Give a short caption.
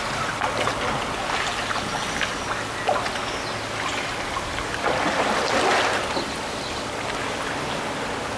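Water sloshing and lapping around a rowed boat.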